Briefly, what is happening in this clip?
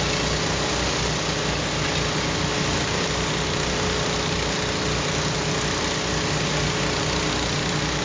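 Engine-driven salvage pumps running steadily, dewatering the sunken fishing boat's flooded hold.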